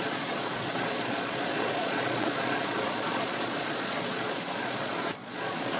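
Machinery of a water-powered single-blade frame sawmill running: a dense, steady rumble and rush from the water-wheel drive and the log carriage. It drops out briefly about five seconds in.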